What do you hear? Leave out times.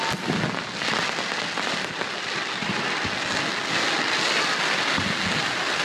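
Aerial fireworks bursting overhead.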